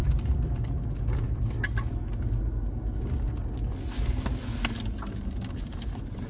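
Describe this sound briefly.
A car driving, its engine and road noise a steady low rumble heard from inside the cabin.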